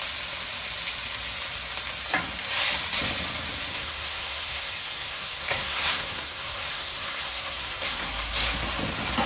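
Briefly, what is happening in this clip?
Steady sizzling from chopped onions in a heated clay handi, with a few short knocks scattered through as raw chicken pieces are set down on top.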